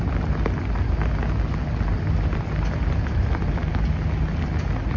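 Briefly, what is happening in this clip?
Steady rain falling, with many small drop ticks scattered through the hiss.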